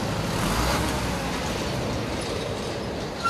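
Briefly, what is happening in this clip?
Road traffic.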